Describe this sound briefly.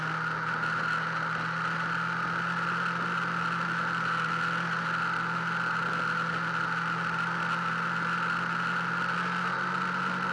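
Yamaha FZ8 motorcycle's inline-four engine running steadily at road speed.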